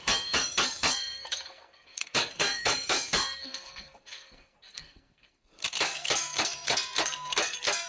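Quick strings of gunshots at steel plate targets, each hit ringing the steel: two short strings of single-action revolver shots with a pause between them, then a faster run of lever-action rifle shots that starts near the end.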